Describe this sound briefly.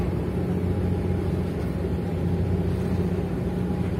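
Steady low mechanical hum from the engines and machinery of the EVER ACE, a 400-metre container ship passing close by; an even drone with a few constant tones and no change in pitch.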